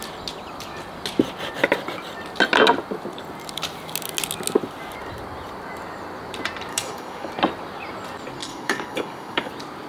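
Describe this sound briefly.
Kitchen knife cutting a raw whole duck on a wooden cutting board: irregular clicks and knocks of the blade against the board.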